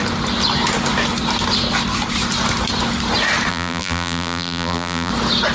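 A horse being washed by hand: faint wet rubbing on its soapy coat and scattered small clicks, with one louder rushing sound about three and a half seconds in, over a steady low hum.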